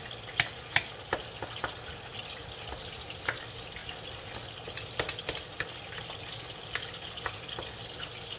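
Onions and tomatoes sizzling steadily in oil in a metal wok, stirred with a wooden spatula that knocks and scrapes against the pan at irregular moments.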